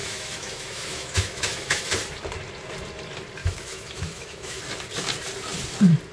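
Light kitchen handling sounds: scattered taps and clicks of utensils and dishes with a few soft knocks, and one short low falling sound about six seconds in that is the loudest moment.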